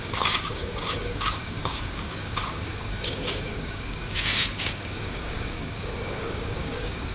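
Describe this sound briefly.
Soft scratchy rustling as a sticky ball of dough is rolled in granulated caster sugar in a plastic bowl and handled onto parchment paper, with a few brief louder scrapes.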